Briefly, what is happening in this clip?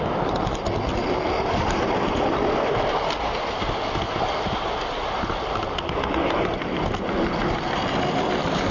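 A large-scale model of a Class 35 Hymek diesel locomotive and its rake of tank wagons running past on a miniature railway track. It makes a steady rumbling running noise.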